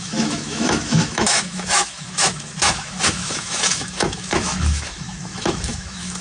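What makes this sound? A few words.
scraping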